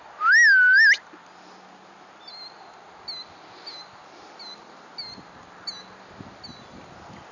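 A person's loud whistle, lasting under a second, gliding up, dipping and rising again: a call to a herd of horses. After it, a bird chirps repeatedly, a short high call about every two-thirds of a second.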